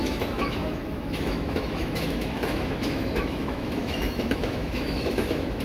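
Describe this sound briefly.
Pakistan Railways Green Line Express passenger coaches rolling past along a station platform: a steady wheel-and-rail rumble with repeated clicking over the rail joints and faint wheel squeals.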